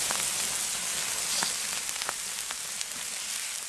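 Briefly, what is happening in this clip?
Meat and vegetables sizzling in fat on a hot fire plate (griddle plate) over a charcoal kettle grill.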